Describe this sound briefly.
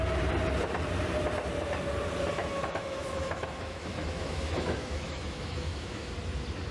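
Sanyo Electric Railway 3000-series electric train (set 3100F, steel car 3619 leading) running past, its wheels clicking over rail joints under a steady whine that slowly falls in pitch.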